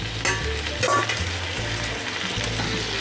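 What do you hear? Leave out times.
Tortelloni and gnocchi sizzling in a frying pan of pesto, stirred with a wooden spoon, a steady hiss throughout.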